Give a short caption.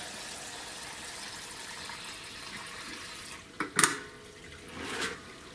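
Rinse water draining from the bottom valve of a conical fermenter into a plastic jug: a steady pouring that slowly fades.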